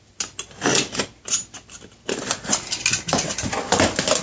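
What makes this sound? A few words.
box cutter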